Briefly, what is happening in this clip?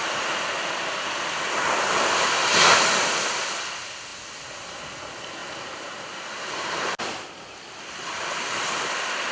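Ocean surf on a beach.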